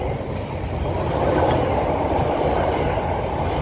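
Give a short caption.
Freight train passing close by.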